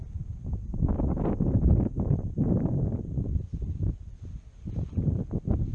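Gusty wind buffeting the microphone in uneven surges, with a lull about four to five seconds in.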